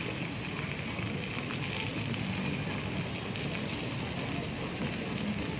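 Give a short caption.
Fountain water jets spraying and splashing back into the pool, a steady hiss like falling rain.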